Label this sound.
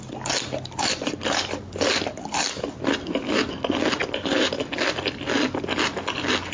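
chewing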